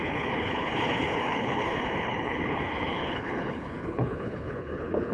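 Gas blowtorch hissing steadily while it heats a solvent-welded PVC fitting to soften the joint, shut off about three and a half seconds in. Then a couple of light clicks.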